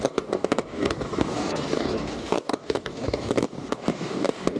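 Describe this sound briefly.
Aerial fireworks going off in quick, irregular succession: many sharp bangs, some bunched close together.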